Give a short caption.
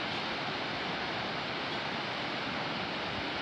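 Whitewater rushing steadily down a rocky river cascade, an even hiss of water with no break.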